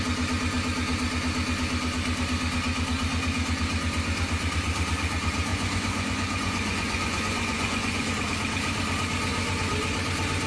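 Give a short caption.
Belliss & Morcom VH series oil-free high-pressure (40 bar) reciprocating air compressor, inverter-driven, running steadily under commissioning.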